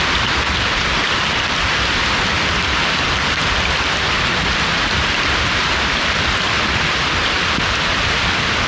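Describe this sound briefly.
Steady rain falling, an even hiss of drops.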